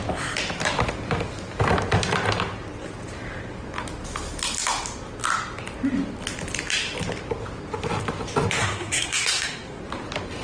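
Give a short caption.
Shell of a whole cooked lobster cracking and snapping as it is broken apart by hand.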